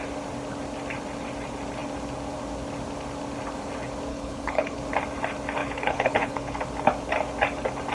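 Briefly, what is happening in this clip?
A spoon stirring in a stainless steel saucepan, with scattered clinks and knocks against the pot, over a steady low hum.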